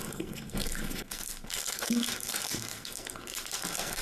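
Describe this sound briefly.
Close-miked chewing and crunching of chocolate-covered snacks, including thin chocolate-covered biscuits, made up of many small crackling bites and mouth clicks.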